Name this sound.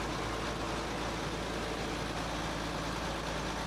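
harvester engine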